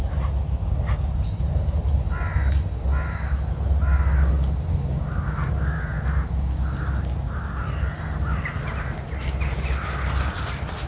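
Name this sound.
crow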